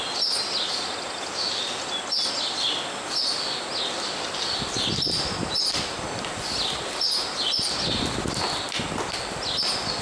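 Small birds chirping repeatedly, short high chirps every half second to a second, with soft low thuds of a horse trotting on the arena footing in between.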